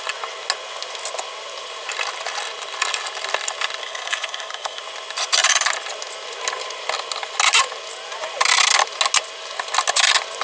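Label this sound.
cordless drill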